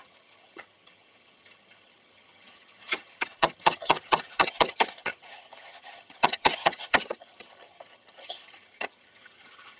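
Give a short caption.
Long-handled machete chopping and splitting green bamboo: many sharp blows and cracks in quick, uneven succession. After a short pause they give way to lighter, scattered knocks of bamboo poles and hand digging in earth.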